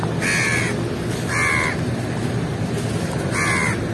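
A crow cawing: three short caws, the last near the end.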